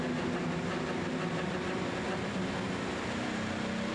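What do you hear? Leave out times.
Pro Stock pulling tractor's turbocharged diesel engine running hard at the starting line.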